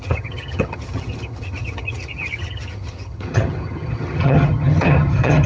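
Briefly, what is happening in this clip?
Metal clanks and knocks from a cabinet smoker's door and racks and a gas grill being handled.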